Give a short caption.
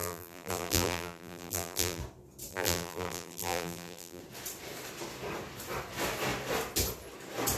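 Large dog whining and giving short barks and yips over and over, begging for a piece of cake held up out of reach.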